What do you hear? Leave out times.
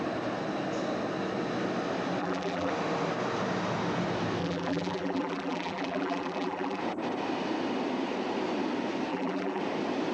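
Diesel freight locomotive hauling a train of oil tank wagons approaches and passes.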